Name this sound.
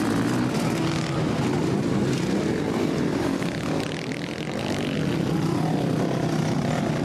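dirt bike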